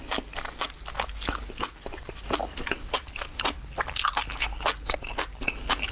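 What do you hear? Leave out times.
Close-miked mouth sounds of eating spicy enoki mushrooms in chili oil: steady wet chewing with many crisp clicks.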